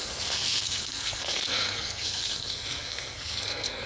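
Summer brush ambience: rustling and a few sharp clicks of plants being brushed or stepped through, with a few short high chirps about halfway and a steady high insect trill returning near the end.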